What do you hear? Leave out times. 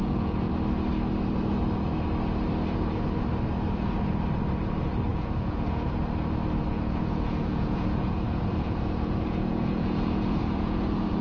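Steady engine and road noise from a vehicle travelling along a highway in traffic.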